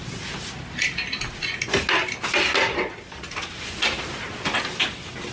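Clothes hangers clicking and clacking against a wire closet rod as a coat and clothes are hung up, several sharp knocks over a soft rustle of fabric.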